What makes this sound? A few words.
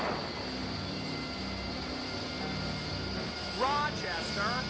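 aircraft engine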